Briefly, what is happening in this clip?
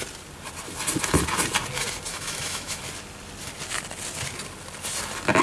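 A tissue wiped over an iPad 2's bare LCD panel to clear dust.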